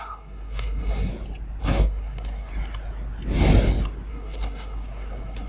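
Computer mouse clicking, a scatter of light, sharp clicks, with two louder soft breathy noises about one and a half and three and a half seconds in, over a steady low hum.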